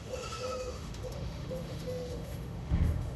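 Goat bleating in a long quavering call, with a brief low thump near the end.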